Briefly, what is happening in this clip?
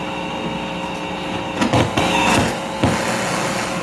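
A steady hum with several tones.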